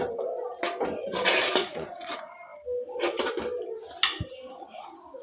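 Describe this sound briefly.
Metal spoon stirring a thick, wet beef curry in a pot: sloshing, squelching stirring with irregular scrapes and clinks of the spoon against the pot.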